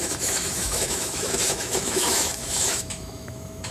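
A hand rummaging in a fabric tool pouch, cloth and the items inside rustling and scraping unevenly, dying away about three seconds in.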